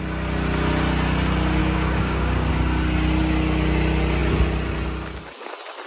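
Small gasoline engine on a sewage pump-out unit running steadily, getting louder about half a second in. Near the end it cuts off abruptly, giving way to a rush of wind and water spray.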